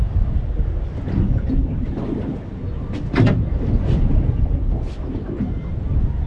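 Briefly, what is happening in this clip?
Wind rumbling and gusting across the microphone on an open boat at sea, over the wash of the sea, with a few short knocks.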